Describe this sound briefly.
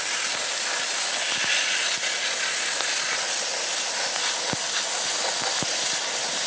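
Sandblaster nozzle spraying abrasive onto a motorcycle engine cover.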